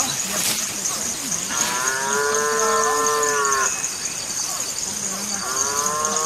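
Cattle mooing: two long, drawn-out calls of about two seconds each, the pitch rising slightly and falling back, one starting just under one and a half seconds in and the other near the end.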